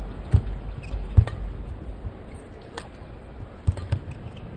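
Badminton rally: sharp racket hits on the shuttlecock and thuds of the players' footwork on the court, a handful of separate clicks and knocks over a low steady hum.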